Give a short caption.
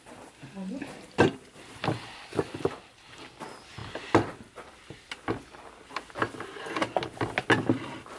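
Hands mixing and kneading bread dough in a large glazed earthenware dish: irregular knocks, slaps and clicks against the clay as flour and water are worked together.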